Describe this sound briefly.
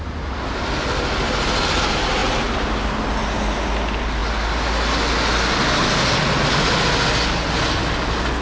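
Heavy diesel logging trucks passing one after another on a road among other traffic, their engines and tyres going by in a steady run of pass-bys.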